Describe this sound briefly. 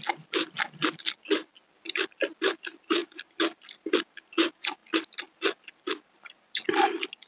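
Close-miked mouth chewing a handful of rice and bean sprouts with chili sambal: a quick, steady run of short, wet chewing clicks with a few brief pauses.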